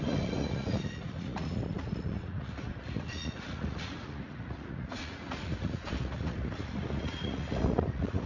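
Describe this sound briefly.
Double-stack intermodal container train's well cars rolling past, a steady rumble of steel wheels on rail.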